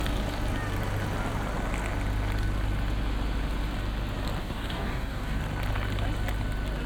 Airport Poznan - Lawica, out of the terminal - towards the plane
leaving the terminal and slowly walking towards the plane and up the stairs. passengers talking to the staff and leaving the handbags on the trolley.